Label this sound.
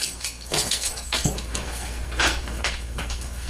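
audience laughter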